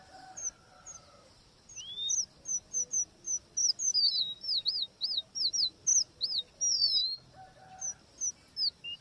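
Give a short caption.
Red avadavat (strawberry finch) singing.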